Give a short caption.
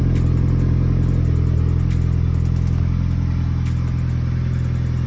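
Turbocharged 2.3-litre stroker 4G63 four-cylinder of a 2G Mitsubishi Eclipse Spyder idling steadily, heard close at its large exhaust tip.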